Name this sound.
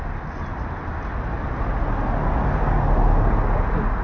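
bird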